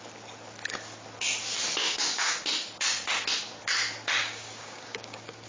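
A quick, uneven run of about a dozen sharp clicks about half a second in, lasting some three seconds, over a faint steady low hum.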